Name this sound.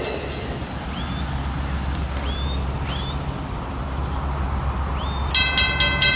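crossing bell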